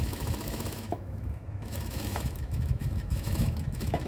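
Anysew industrial sewing machine stitching a shirt collar band, its motor humming steadily and the needle running fast for about a second before easing off, with a few light clicks.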